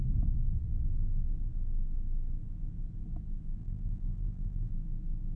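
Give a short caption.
Car cabin noise. The engine and tyre rumble is heard while driving.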